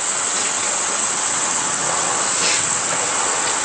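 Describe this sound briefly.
Steady high-pitched chirring of insects, unbroken throughout.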